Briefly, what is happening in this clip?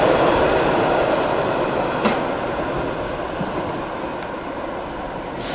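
A BLS electric multiple unit running past.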